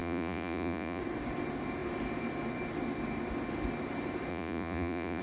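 Steady ambient hum and hiss with a few faint constant tones, and no distinct event.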